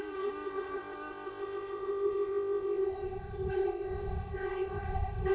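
NY Waterway ferry's horn: one long, steady blast that ends about three seconds in, then three short blasts. This is the sequence of whistle signals a ferry sounds when backing out of its slip and departing: a prolonged blast, then three short blasts for going astern.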